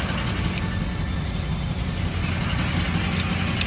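Pickup truck engine idling steadily, heard from inside the cab, with a few faint clicks.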